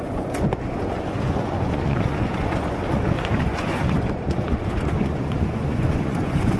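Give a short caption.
Wind buffeting the microphone of a helmet-mounted camcorder on a fast bike ride over a grassy dirt trail, a steady low rushing that grows a little louder as it goes on.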